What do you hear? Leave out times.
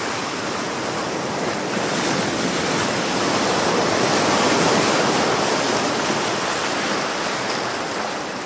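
Ocean surf.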